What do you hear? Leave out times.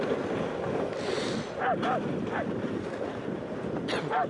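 Dog sled running over packed snow: the runners make a steady grinding hiss, and the team of huskies gives a few short yelps now and then.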